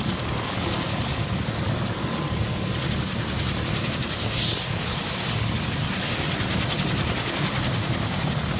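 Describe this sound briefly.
Mil Mi-172 helicopter running on the ground with its rotors turning: a steady, dense beat from the main rotor under a thin high turbine whine that edges slightly higher.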